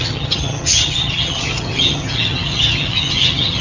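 Close-up eating sounds: wet mouth clicks from chewing and fingers mixing rice with curry on a plate, a string of short clicks every half second or so over a low steady hum.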